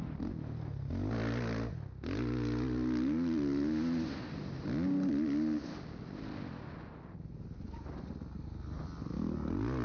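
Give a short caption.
Motocross dirt bike engine under hard throttle, its pitch climbing in repeated sweeps through the gears and dropping back at each shift or throttle chop.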